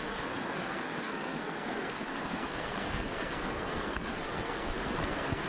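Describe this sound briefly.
River rapids rushing and churning right at the microphone, a steady loud rush of whitewater heard from water level.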